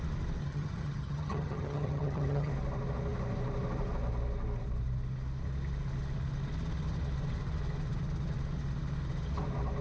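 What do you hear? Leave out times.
Rotax 582 two-stroke twin engine of a homebuilt float gyroplane running steadily as the craft taxis on the water, its tone shifting a few times.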